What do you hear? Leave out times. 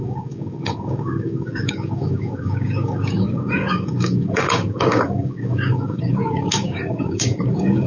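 Small plastic and metal parts of a smartphone being handled and pried apart with steel tweezers: scattered sharp clicks and taps, a few of them much louder.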